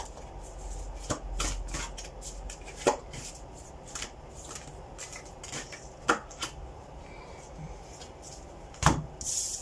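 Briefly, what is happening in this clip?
A deck of playing cards being shuffled by hand: irregular soft riffling clicks and card-on-card flicks.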